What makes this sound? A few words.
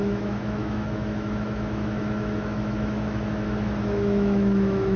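motorcycle engine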